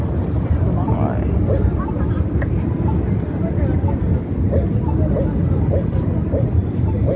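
Steady low rumble of busy city street traffic, with faint short high blips scattered through the second half.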